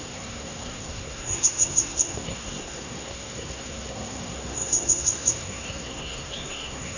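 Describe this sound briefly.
Morning forest-clearing ambience.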